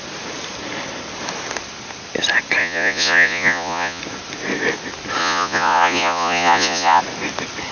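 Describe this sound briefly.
A man whispering in short, breathy phrases.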